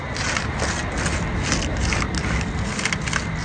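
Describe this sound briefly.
Flatbed tow truck at work.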